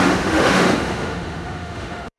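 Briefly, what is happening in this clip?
A level crossing warning bell rings with a steady repeating tone.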